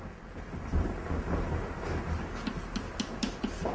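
Low rumble of room and microphone noise, with a few faint light clicks in the second half.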